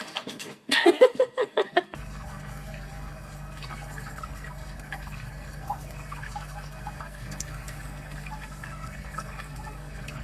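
Water running steadily from a tap, beginning about one and a half seconds in. Just before it, a quick run of about six loud short sounds with a wavering pitch.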